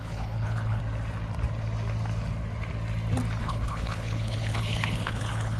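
A narrowboat's diesel engine running steadily at a low, even chug as the boat moves along the canal, getting a little louder over the first second.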